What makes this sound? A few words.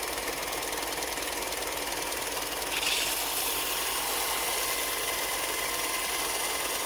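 power tool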